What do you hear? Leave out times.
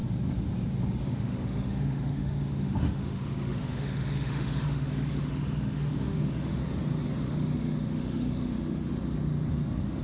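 Vehicle engine and road noise heard from inside the cabin while driving, a steady low drone throughout, with faint voices in the background.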